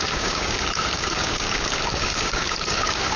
Cipressa, Imperia, Italien - Small stream in the mountains
Small stream in the mountains of Liguria. Later on you hear church bell.